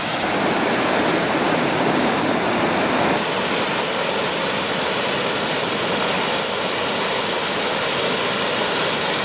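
River water pouring over a rocky ledge into rapids, making a steady, loud rushing noise.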